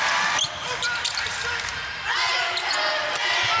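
Basketball game sound in an arena: crowd noise after a made three-pointer, then sneakers squeaking and the ball bouncing on the hardwood court.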